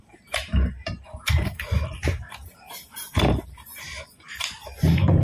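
Close-miked chewing of crispy fried chicken: irregular crunches and clicks, with a couple of stronger crunches about halfway and near the end.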